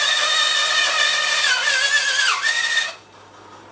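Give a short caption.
Metal-cutting band saw cutting through a steel tube.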